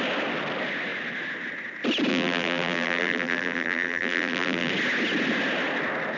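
A loud, steady, harsh rushing noise with a sudden jolt about two seconds in, like the distorted soundtrack of old film.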